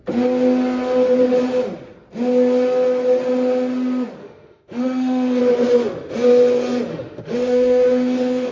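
Hand-held stick blender mixing a jug of milk formula, switched on in about six short runs of one to two seconds, its motor whine dropping in pitch as it winds down at the end of each run.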